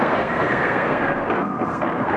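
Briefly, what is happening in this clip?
Steady rush of airflow buffeting the action camera's microphone during paraglider flight, with a faint whistle coming and going.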